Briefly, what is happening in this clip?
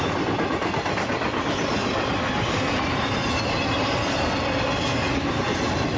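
Intermodal freight train rolling past close by, a steady rush of wheel noise with the cars' wheels clacking over the rail joints.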